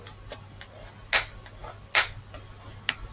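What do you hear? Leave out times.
A thick crayon tip tapping on paper as dots are dabbed on, giving sharp irregular taps: about five loud ones and several fainter ones in between.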